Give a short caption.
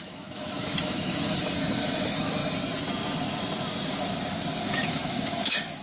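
Steady street noise of traffic and people talking.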